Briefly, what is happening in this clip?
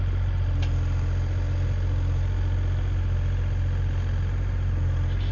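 Kubota KX040-4 mini excavator's diesel engine running steadily as the machine digs, with a few sharp clicks and scrapes as the bucket works the soil.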